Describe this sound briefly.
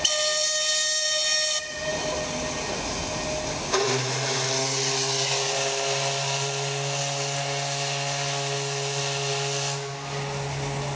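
Steam whistles on harbour steamers blowing long, overlapping blasts, with steam hissing.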